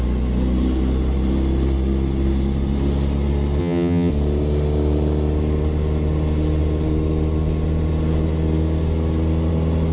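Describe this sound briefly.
Suzuki Hayabusa's inline-four engine running at low revs, the motorcycle ridden slowly through town.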